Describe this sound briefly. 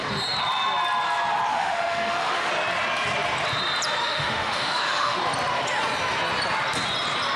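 Volleyball being played in a large, echoing hall: a continuous din of players' and spectators' voices, with the thuds of the ball being served, passed and hit.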